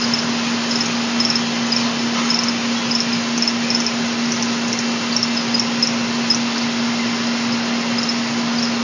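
Crickets chirping in short, high, irregular chirps, a few a second, over a steady low hum.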